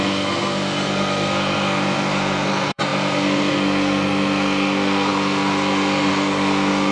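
Suzuki 150 four-stroke outboard running steadily at high revs near full throttle, the boat at speed. It sounds wrapped out while throttle is still left, which the driver takes to mean the boat is under-propped and needs a higher-pitch prop. The sound cuts out for an instant about a third of the way in.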